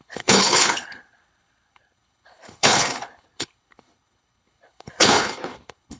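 Three short thuds, each about half a second long, coming about two and a half seconds apart.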